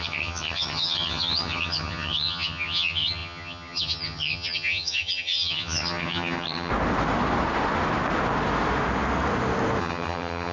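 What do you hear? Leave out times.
Birds chirping in quick, dense flurries of high twittering notes, in two spells, over a low background hiss.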